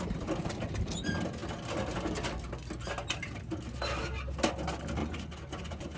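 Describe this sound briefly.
Dense clicking and rustling as a young pigeon is held and dosed by hand.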